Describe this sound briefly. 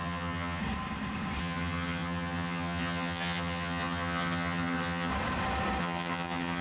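Norfolk Southern freight train passing close by. Its GE diesel locomotives (an AC44C6M, a Dash 9-44CW and an ES44DC) run with a low engine drone.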